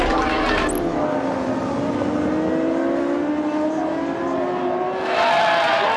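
Racing motorcycle engine at high revs, its pitch climbing steadily as it accelerates. Near the end, a group shouts and cheers loudly.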